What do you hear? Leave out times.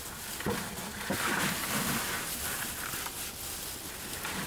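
Dry straw and shredded paper rustling as gloved hands drop and mix handfuls of them into a compost pile.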